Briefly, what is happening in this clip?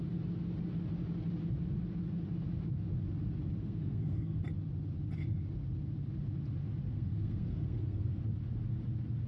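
Car ride heard from inside the cabin in the rain.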